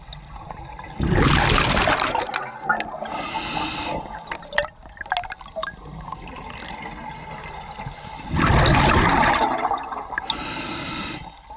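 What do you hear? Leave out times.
A scuba diver breathing through a regulator underwater.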